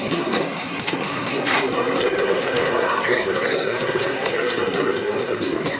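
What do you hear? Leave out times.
Pere Marquette 1225's excursion train rolling past, its wheels clicking steadily over the rail joints.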